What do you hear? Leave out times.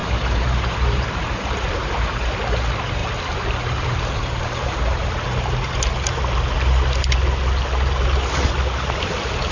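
Steady rush of shallow river water flowing over gravel.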